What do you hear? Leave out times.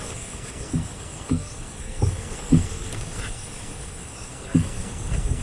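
Steady high-pitched insect chirring, crickets or cicadas, with a few soft, irregular low thuds nearby.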